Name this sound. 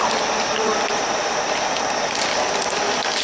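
insects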